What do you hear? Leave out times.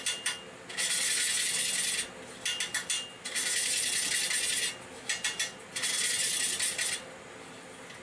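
A valve being hand-lapped into its seat in a 3.5 hp Briggs & Stratton Kool-Bore engine block: the valve face grinds against the seat through 280-grit lapping compound as a suction-cup lapping stick is spun back and forth by hand, making a gritty rasp.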